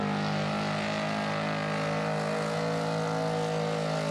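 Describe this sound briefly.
Square-body Chevrolet 4x4 pickup's small-block V8 at full throttle, pulling a weight-transfer sled.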